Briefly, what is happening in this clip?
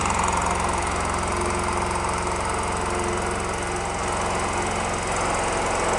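Rix SA6 three-stage, oil-free scuba compressor, driven by a 5 HP single-phase electric motor, running steadily as it pumps high-pressure breathing air. It gives a constant low hum under an even mechanical noise.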